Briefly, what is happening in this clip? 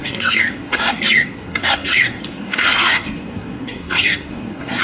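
Budgerigar chattering: a continuous run of short chirps and warbles, over a steady low hum.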